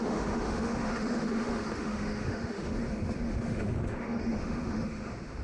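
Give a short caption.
Cannondale Moterra 2 electric mountain bike riding over a dirt forest trail: steady wind noise on the action camera's microphone and tyre rumble, with occasional knocks and rattles from the bike.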